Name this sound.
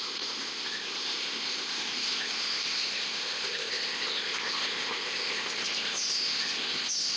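birds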